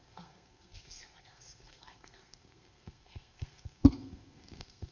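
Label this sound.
whispering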